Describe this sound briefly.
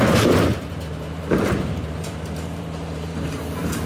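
A large engine idling steadily.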